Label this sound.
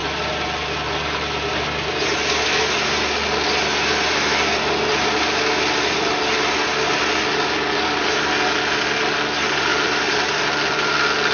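woodworking machine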